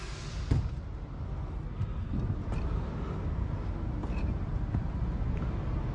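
Volvo semi-truck driver's door clicking open and the driver climbing down the cab steps, over a steady low rumble; a short hiss at the very start.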